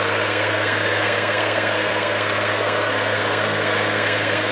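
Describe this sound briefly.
A TITAN STR-525 articulated four-wheel-drive tractor's 525-horsepower diesel engine running steadily under load while pulling a 50-foot soil finisher in seedbed tillage.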